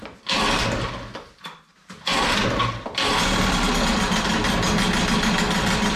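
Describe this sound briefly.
Evinrude 6 hp two-stroke outboard motor just started after months of sitting.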